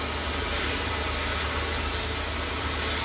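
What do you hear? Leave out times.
Gas cutting torch hissing steadily as it burns through the steel of a wheel centre.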